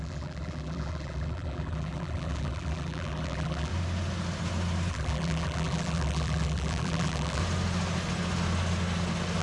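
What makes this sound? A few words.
combine harvester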